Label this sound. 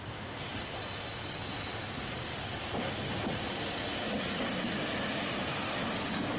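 passenger train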